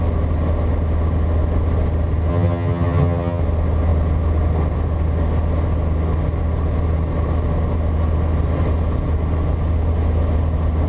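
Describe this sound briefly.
Single-engine piston aeroplane's engine and propeller running steadily on approach to land, heard from inside the cockpit as a loud, even drone.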